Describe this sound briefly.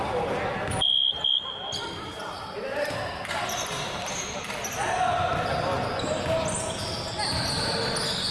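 Indistinct voices talking and basketballs bouncing on a wooden court, echoing in a large sports hall.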